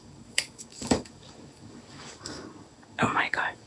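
Light clicks and rustles of a glue dot roll and card being handled. About three seconds in comes a brief soft whisper or murmur.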